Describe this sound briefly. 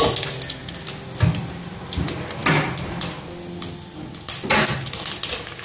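Steel ladle stirring and scraping in a kadai, with irregular clinks against the metal, over the sizzle of dry red chillies, cumin and mustard seeds frying in ghee for a tempering.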